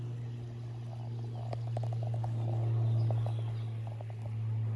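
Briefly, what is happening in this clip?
A steady low hum.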